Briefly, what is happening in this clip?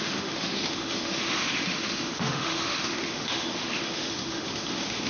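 Beef gravy sizzling faintly in a skillet on the stove while a spatula stirs it.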